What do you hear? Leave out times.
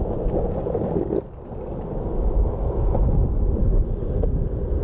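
Wind buffeting a shoulder-mounted camera's microphone, with continuous road noise from riding over pavement.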